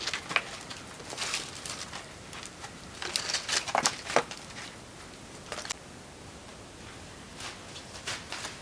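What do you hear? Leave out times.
Wood campfire crackling with irregular sharp pops and snaps.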